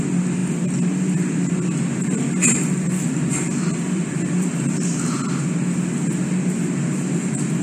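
Steady low background hum with a faint high hiss, even in level throughout, and a faint click about two and a half seconds in.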